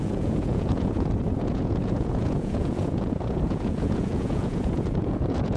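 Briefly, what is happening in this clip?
Steady wind buffeting the microphone on the open top deck of a small passenger ferry under way, over the low, even rumble of the ferry's engine and hull running through choppy water.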